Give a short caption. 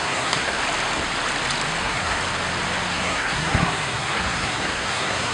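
Small, low-tide ripples lapping and washing over a wet sandy beach, a steady soft hiss of water.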